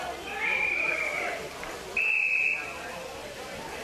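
Football umpire's whistle blown twice, stopping play: two steady, shrill blasts about a second apart, the second louder, over players' and spectators' voices.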